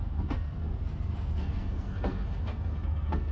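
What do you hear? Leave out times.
Pakistan Railways passenger coaches rolling past, their wheels clicking over the rail joints.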